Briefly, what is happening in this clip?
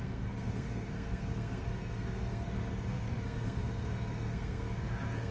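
Motorboat engine running steadily underway, a constant drone at an unchanging pitch over a rush of water and hull noise.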